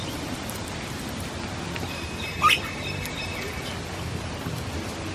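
A parrot gives one short, shrill screech about halfway through, with a few fainter chirps around it, over a steady background hiss.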